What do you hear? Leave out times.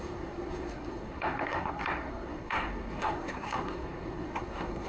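Elliptical trainer pedal being handled and set onto its steel pedal arm during assembly: a scattered series of short clicks and knocks of plastic against metal.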